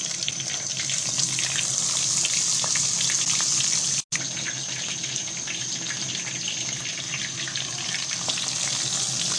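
Batter-coated chicken wings deep-frying in hot ghee: a steady, dense sizzle full of small crackles and pops. It breaks off for an instant about halfway through.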